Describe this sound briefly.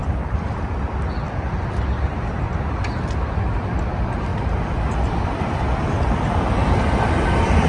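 City street ambience.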